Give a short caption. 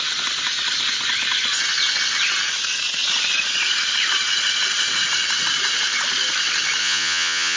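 Outdoor chirping of birds and insects: a few falling whistled bird calls over a quiet background.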